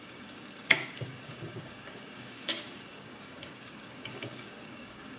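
Skeleton key and tension tool working inside an S&G mailbox lever lock: two sharp metallic clicks, about half a second in and just under two and a half seconds in, each followed by a few lighter ticks as the levers are lifted.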